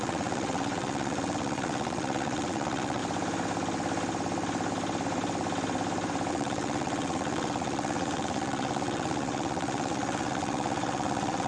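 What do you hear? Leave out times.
Old 8 hp diesel engine running steadily, driving a kiskisan rice mill as rice is milled.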